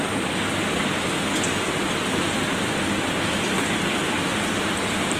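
Steady, even hiss with a few faint ticks.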